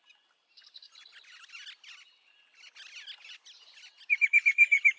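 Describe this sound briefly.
A rosella giving three bursts of rapid chattering calls: fast runs of sharp, evenly repeated notes that start loud and fade away, with softer chatter in between.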